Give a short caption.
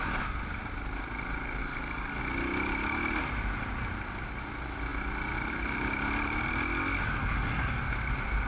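Dual-sport motorcycle engine running under way, heard from a helmet-mounted camera.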